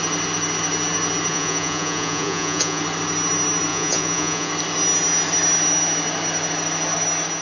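Steady electrical hum with a faint high whine, broken by two faint clicks a little over a second apart near the middle.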